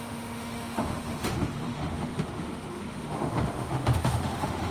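Garbage truck engine running, with a few knocks and the rattle of plastic wheeled trash bins being rolled back over the pavement.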